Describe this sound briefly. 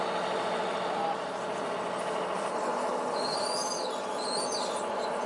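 Simulated diesel engine sound from the sound modules of radio-controlled scale trucks and construction machines, running steadily.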